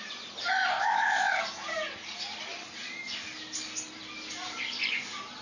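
A rooster crows once, starting about a second in and lasting about a second, its pitch falling at the end.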